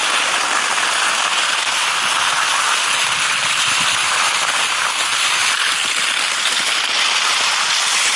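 Skis sliding over snow: a steady scraping hiss.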